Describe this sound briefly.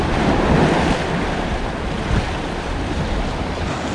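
Ocean waves washing against the rocks at the foot of a concrete seawall.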